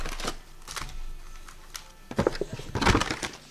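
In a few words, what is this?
card box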